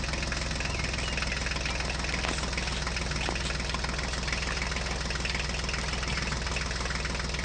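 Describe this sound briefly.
Tractor engine running steadily at idle.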